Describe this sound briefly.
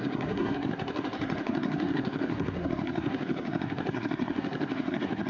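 Two-wheel walking tractor's single-cylinder diesel engine running steadily while hauling a trailer loaded with rice sacks.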